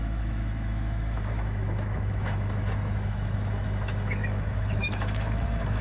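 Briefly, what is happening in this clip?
Hyundai mini excavator's diesel engine running steadily as the machine works.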